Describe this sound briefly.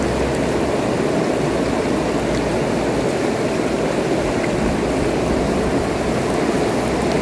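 Steady rushing of a shallow river flowing over a gravel bed.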